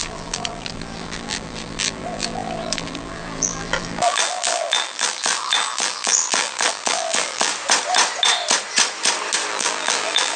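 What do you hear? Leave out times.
Stone pestle pounding dried red chillies and other curry-paste ingredients in a stone mortar.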